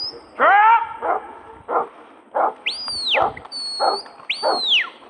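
Huntaway sheepdog barking steadily, about two barks a second, as it drives sheep up the hill. About halfway through, two long rising-then-falling whistles and short steady whistle notes, the handler's commands, sound over the barking.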